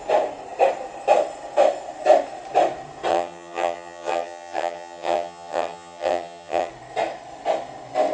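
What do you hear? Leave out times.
Sound module of an LGB 20753 model steam locomotive playing its coasting sound through the loco's speaker.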